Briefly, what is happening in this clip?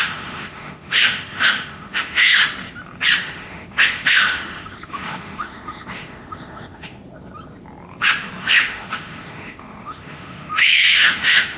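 Raccoon giving a series of short, harsh calls: about nine in quick succession, a pause, two more.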